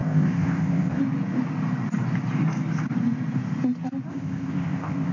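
Indistinct low murmur of voices and room rumble, with a few faint, brief voice sounds.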